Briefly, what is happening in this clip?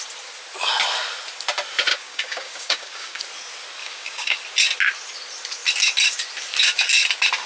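Scattered clinks and knocks of pots and utensils.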